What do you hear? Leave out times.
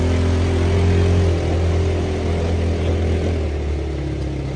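Quad-bike (ATV) engine running under way.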